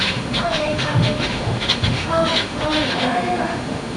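Felt-tip Sharpie marker writing on paper: a run of short scratching strokes with thin, wavering squeaks as each letter is drawn.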